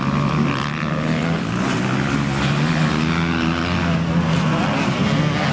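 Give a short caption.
Several motocross bikes racing, their engines revving hard, the pitch rising and falling continuously as they accelerate and ease off, with more than one engine heard at once.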